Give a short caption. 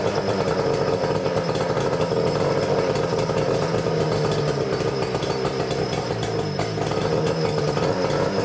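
1949 Mercury Hurricane two-stroke outboard being pull-started: a few yanks of the starter rope.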